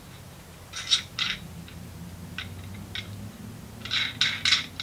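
Handling noise from a wireless microphone receiver being fitted into its cold-shoe mount by hand: a few short clicks about a second in, two more around the middle, then a quick cluster of clicks and scrapes near the end.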